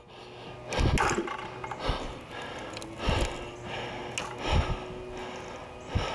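Handling noise from a fishing rod and spinning reel held close to the camera under heavy strain: a few scattered knocks and thumps, the loudest about a second in.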